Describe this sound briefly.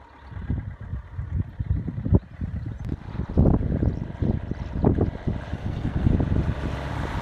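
Vintage tractor engine running steadily at low speed as it drives over a bumpy gravel drive, with sharp clanks and knocks from the loaded front lift and pallet.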